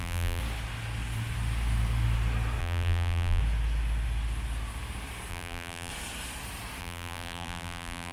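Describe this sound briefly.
Street traffic on wet roads.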